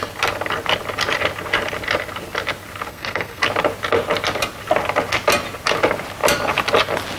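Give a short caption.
Irregular small clicks and taps of hands working on a stainless steel motorcycle radiator guard: pressing a rubber button into place.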